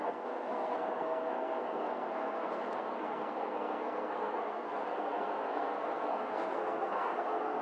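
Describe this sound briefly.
Mercedes-Benz Citaro C2 G articulated city bus under way, heard from inside the passenger cabin.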